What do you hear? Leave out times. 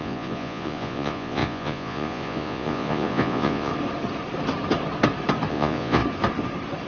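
Railway carriage heard from inside the compartment: a steady rumble of the moving train with frequent clicks of the wheels over the rail joints.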